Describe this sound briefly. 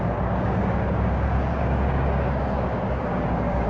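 Diesel locomotive approaching at slow speed: a steady low engine drone under a wash of noise, growing slowly louder as it nears.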